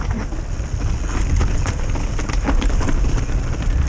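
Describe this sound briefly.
Mountain bike riding down a dirt singletrack: a steady low rumble of wind and tyre noise on the helmet camera's microphone, with frequent short knocks and rattles from the bike over rough ground.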